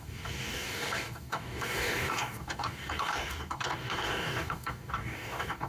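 Light scattered clicks and rubbing as a loosened oil drain plug is turned out of the oil pan by hand, with one sharper click near the end.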